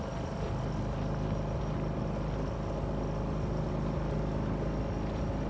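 Outboard motor of a moving fishing boat running at a steady speed, under a steady rush of wind and water.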